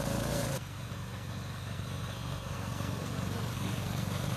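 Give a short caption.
Small youth snowmobile engine running and growing steadily louder as the sled approaches.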